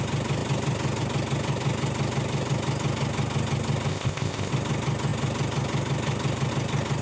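Vehicle engine idling, a steady low sound with an even, rapid pulse.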